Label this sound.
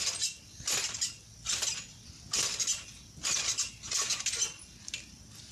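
gravel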